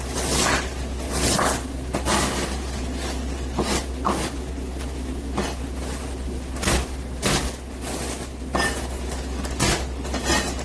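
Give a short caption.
Chef's knife chopping an onion on a wooden cutting board.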